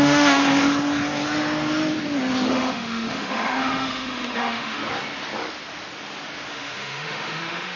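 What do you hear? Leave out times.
Off-road competition race car's engine under hard acceleration, its pitch climbing and dropping as it changes gear and lifts off through the corners.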